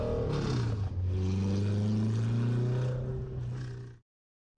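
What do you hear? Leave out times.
Honda CRX's swapped H22 four-cylinder engine running, heard from inside the cabin.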